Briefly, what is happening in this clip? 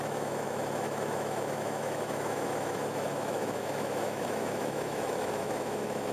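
Single-engine light aircraft's engine and propeller heard from inside the cockpit: a loud, steady drone.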